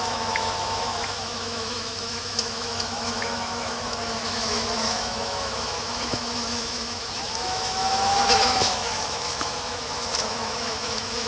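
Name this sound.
bee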